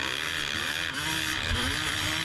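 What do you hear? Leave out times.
A 2007 Suzuki RM 250 two-stroke motocross bike under hard riding. The engine revs rise and fall again and again through corners and straights. Sharp knocks come now and then from the bike over the bumpy dirt track.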